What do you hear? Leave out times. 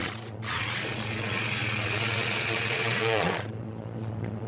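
Compressed air hissing through a venturi coolant vacuum-fill tool, pulling the truck's cooling system under vacuum.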